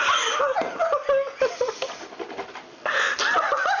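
Laughter broken by two harsh sputtering, coughing bursts, one at the start and one about three seconds in, from a person with a mouthful of dry cinnamon.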